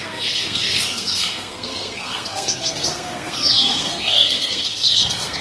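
House sparrows chirping: a busy run of short, repeated chirps from several birds, overlapping one another.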